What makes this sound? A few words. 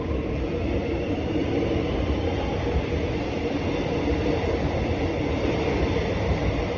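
train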